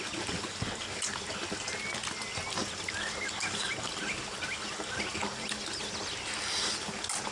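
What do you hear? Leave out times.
Steady trickling, running water.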